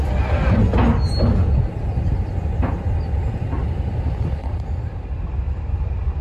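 Heritage passenger train hauled by a Class 31 diesel locomotive running along the line: a steady low rumble of wheels and carriage, with a few brief knocks about a second in and again near three seconds.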